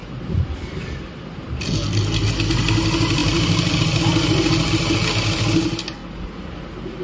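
Straight-stitch sewing machine stitching through fabric at a steady speed, starting about one and a half seconds in and stopping about four seconds later. A few light handling knocks come before it starts.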